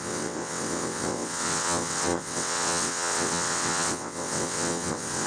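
Loud storm wind blowing steadily, with a hiss of heavy rain and wind buffeting the microphone.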